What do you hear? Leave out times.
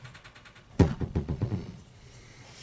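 Kitchen cookware clatter around a cast-iron Dutch oven.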